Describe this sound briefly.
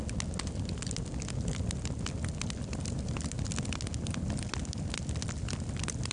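Wood fire in a fireplace crackling: irregular sharp pops and snaps over a steady low rumble.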